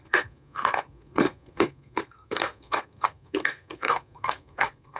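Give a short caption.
A dry white chalky clay being bitten and chewed close to the microphone.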